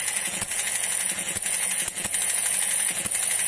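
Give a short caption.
Model hit-and-miss engine running on its first start: a fast, steady mechanical clatter with louder knocks at uneven intervals and a steady high-pitched whine over it.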